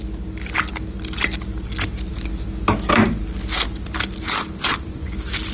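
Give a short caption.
Pink slime being pulled by fingers out of a plastic cube-shaped mold and stretched by hand: scattered sharp sticky clicks, pops and light taps on plastic.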